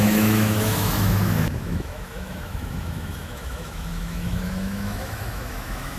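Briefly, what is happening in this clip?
Sports car engines accelerating through a city intersection, the revs climbing and stepping back down between gear changes.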